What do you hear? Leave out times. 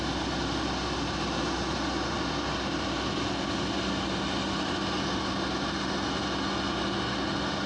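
Boeing 737 MAX 8's CFM LEAP-1B turbofan starting.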